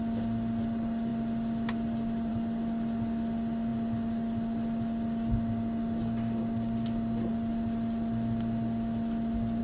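Steady electric hum with a low, even tone from bench equipment. There is a sharp tick about one and a half seconds in and a soft knock about five seconds in.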